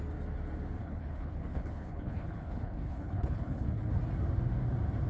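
Steady low rumble of a cruise boat's engine under way, a little louder from about three seconds in.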